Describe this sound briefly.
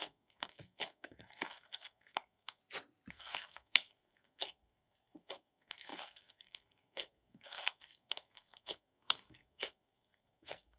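Slime mixed with soft clay being squeezed and kneaded by hand in a glass dish: many irregular sticky clicks, pops and squelches.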